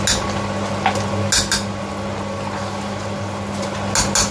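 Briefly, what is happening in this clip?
A spoon knocking and scraping against an open tin can and a steel pot while palm nut cream concentrate is scooped out: about ten sharp clinks, some in quick clusters, spread irregularly, over a steady low hum.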